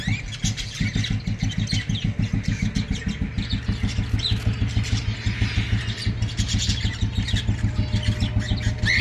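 A small engine running with a fast, even low throb of about eight beats a second, a deeper steady hum joining about three and a half seconds in; faint bird chirps above it.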